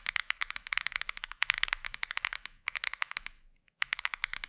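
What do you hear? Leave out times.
Fast typing on a Womier SK65 aluminium, gasket-mounted mechanical keyboard with pre-lubed linear switches, PE, case and plate foam, and double-shot Cherry-profile keycaps.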